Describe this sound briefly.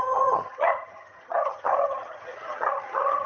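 Dog barking over and over in short pitched barks.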